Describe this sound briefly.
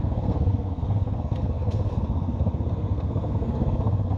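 Honda CB500F's parallel-twin engine running steadily while the motorcycle rides along, heard from the rider's position.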